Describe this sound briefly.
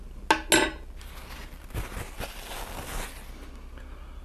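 A metal spoon clicking and knocking against a plastic dessert cup.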